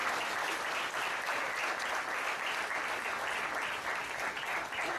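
Audience applauding, a dense steady clapping from many hands.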